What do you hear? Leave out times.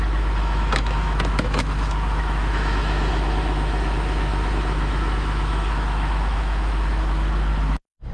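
Semi truck's diesel engine idling steadily at the pump while diesel runs from the fuel nozzle into its tank.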